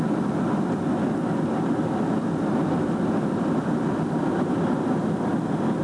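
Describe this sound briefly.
Steady rushing cabin noise of a Boeing 747 in flight, the engines and airflow heard from a window seat, even and unchanging throughout.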